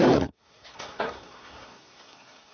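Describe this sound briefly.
Phone microphone handling noise.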